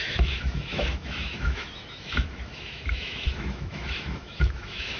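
Wooden rolling pin rolling out bread dough on a floured silicone mat: repeated soft swishing strokes, roughly one a second, with a few dull knocks of the pin and hands on the board.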